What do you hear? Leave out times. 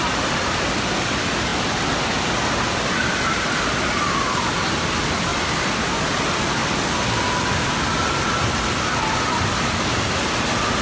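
Steady rushing of water from the sprays and fountains of an indoor waterpark, with faint distant voices of children and other visitors mixed in.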